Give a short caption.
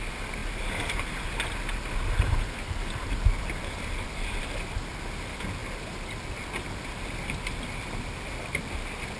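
Water washing along the hull of a small sailing dinghy under way, with wind rumbling on the microphone now and then and a couple of faint knocks.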